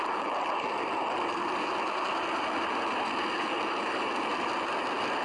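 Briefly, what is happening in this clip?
Steady, unbroken rolling rumble of a model train running along the track, heard from a camera riding on one of its coaches.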